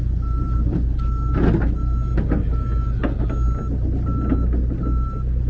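A vehicle's reversing alarm beeping: one tone repeating evenly a little faster than once a second, over a steady low engine hum, with a few short knocks between the beeps.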